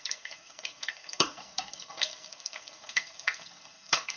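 An egg frying in plenty of hot oil in a wok, sizzling with scattered sharp pops and crackles, the loudest a little over a second in and near the end. Hot oil is being spooned over the egg with a spatula as it fries.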